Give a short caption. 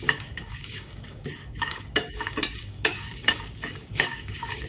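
Whole coriander and cumin seeds, black peppercorns, a cinnamon stick and dried red chillies being dry roasted in a nonstick pan and stirred with a wooden spatula. The seeds scrape and rattle, and there are frequent irregular clicks of the spatula against the pan over a steady low hum.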